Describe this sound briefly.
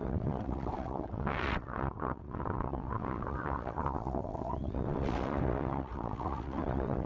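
Wind buffeting the phone's microphone while snowboarding downhill, mixed with the rushing scrape of the board through snow.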